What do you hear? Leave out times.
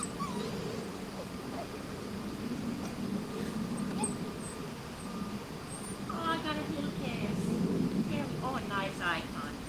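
Seven-week-old standard poodle puppy whimpering and whining while held on her back in a restraint test, in protest at the hold.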